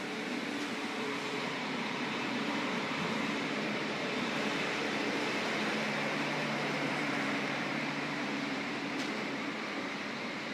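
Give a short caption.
Steady traffic din of a busy city street: a constant hum of engines and road noise, with no sudden events.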